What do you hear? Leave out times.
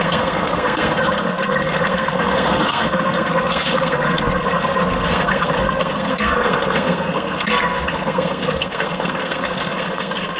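Chili casserole bubbling steadily in an electric pressure cooker on its sauté setting, over a steady hum. Scattered sharp clinks of a ladle and dishes.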